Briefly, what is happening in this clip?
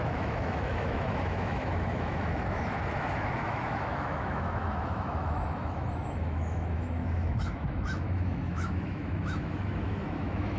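A steady outdoor rumble of wind and road traffic.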